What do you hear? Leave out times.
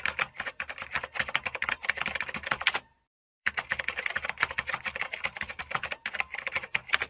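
Rapid, continuous typing on a mechanical keyboard: a dense stream of clacking keystrokes.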